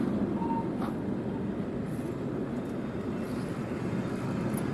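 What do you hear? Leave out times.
Passenger train coaches rolling past close by: a steady rumble of wheels on rail.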